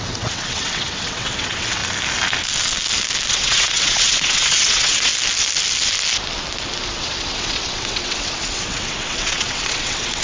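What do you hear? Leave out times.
Meat frying on a hot stone over a fire: a steady hissing sizzle with crackles, changing abruptly several times as if shots were cut together.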